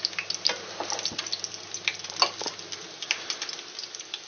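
Meat-filled pancakes frying in oil in an uncovered pan: a steady sizzle with dense crackling.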